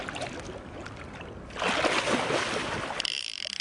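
Large wels catfish thrashing and splashing at the surface beside the boat, with a loud burst of splashing about two seconds in. Near the end, a short high rattling buzz.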